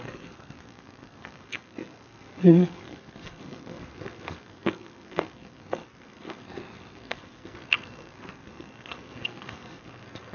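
A person chewing fried tempe mendoan close to the microphone: scattered sharp mouth clicks and smacks, with one short hum from the voice about three seconds in.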